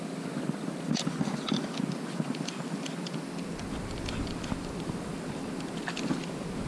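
A few light knocks and clicks in the first two seconds as the camera is handled and set in place on the boat, then faint scattered ticks over a quiet, steady background. From about halfway a low rumble comes in.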